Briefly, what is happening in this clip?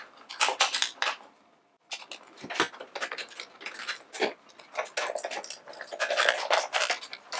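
Clicking, scraping and rattling of a bicycle saddle and its seat clamp being handled and fitted onto a seat post, in short irregular bursts.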